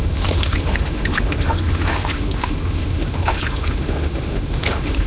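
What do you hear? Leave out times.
Kayak being paddled on calm water: irregular small splashes and drips from the paddle blades over a steady low rumble of wind on the microphone.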